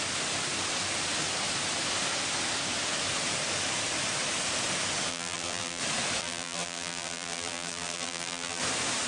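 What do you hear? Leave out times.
Waterfall cascading down the rock walls of a narrow gorge: a loud, steady rush of falling water, heavy in hiss.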